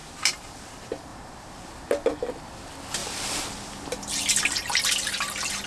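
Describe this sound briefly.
Metal clinks of utensils and a mess tin's lid being handled.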